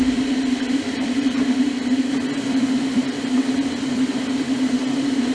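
Faucet water running in a steady full stream and splashing into a sink drain, with a steady low hum under it. The flow holds at full pressure with no drop-off, even with another sink and a toilet running.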